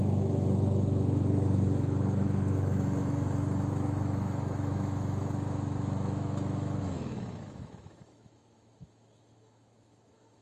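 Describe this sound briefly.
Petrol lawn mower (Amber line-B class 4in1) running steadily.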